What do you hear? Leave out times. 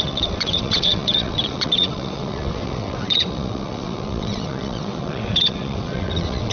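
Least terns calling: many short, sharp, high-pitched notes at irregular intervals, over a steady low background rush.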